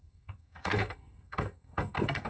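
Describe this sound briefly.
Irregular clicks and knocks of an RV awning gas spring being handled against the awning arm.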